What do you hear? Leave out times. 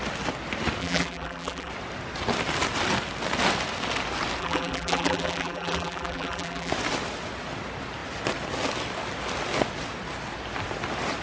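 Nylon camping gear being handled: an inflatable sleeping pad and hammock quilt fabric crinkling and rustling in irregular bursts.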